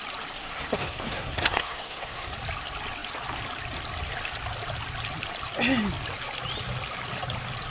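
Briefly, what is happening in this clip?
River water flowing steadily, with a few sharp clicks now and then.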